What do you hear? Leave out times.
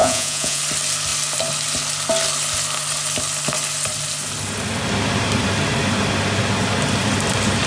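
Sliced mushrooms sizzling in oil in a frying pan, with a few sharp clicks.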